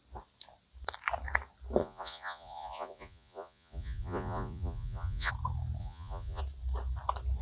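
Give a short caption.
Close-up mouth sounds of chewing a soft cream-filled donut: wet clicks and smacks.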